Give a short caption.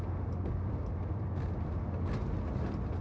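Inside a big truck's cab at highway speed: a steady low engine drone with road and tyre noise.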